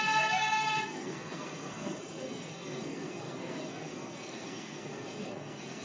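A New York City subway train's horn sounds a steady chord that cuts off about a second in, followed by the steady rumble of the train running on elevated track.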